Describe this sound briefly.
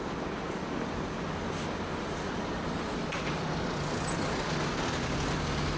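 Double-decker city buses running in street traffic, engines idling.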